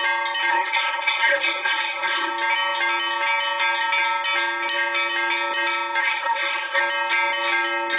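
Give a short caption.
Four church bells ringing together in a fast, continuous peal.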